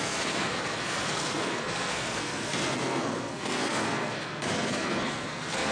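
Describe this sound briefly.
A large sheet of paper being handled and crumpled: continuous rustling and crackling.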